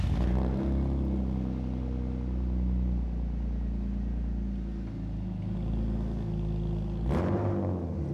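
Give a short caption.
BMW E36 328i inline-six through a homemade straight-pipe exhaust, started for the first time.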